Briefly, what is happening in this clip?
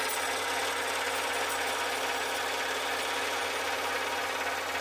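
Scroll saw running steadily, its blade stroking up and down as it cuts a pattern in a thin wooden board, over a constant low motor hum.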